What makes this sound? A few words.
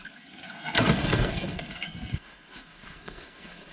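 rail trolley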